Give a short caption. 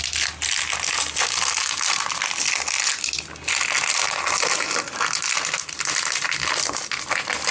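Hands mixing and kneading a homemade catfish bait mash, a dense irregular run of crunching, squishing and crinkling noises.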